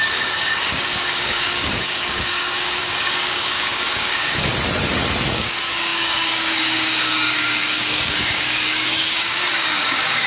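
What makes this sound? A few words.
circular saw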